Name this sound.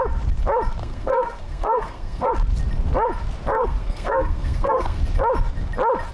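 dog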